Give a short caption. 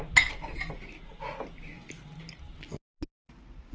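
Forks and spoons clinking and scraping on ceramic plates as people eat.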